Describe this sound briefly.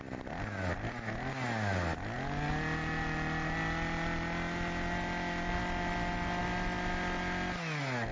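Maruyama 23cc two-stroke brush cutter engine idling and being revved.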